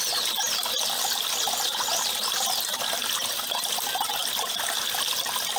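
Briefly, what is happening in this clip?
A thin stream of water trickling steadily from a dragon-head spout into a brimming glazed earthenware basin, which overflows into a stone basin below.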